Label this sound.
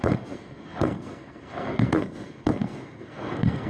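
fireworks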